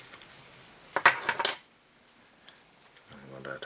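A short metallic clatter of small hand tools being handled and set down on a fly-tying bench, about a second in, followed by a few faint clicks.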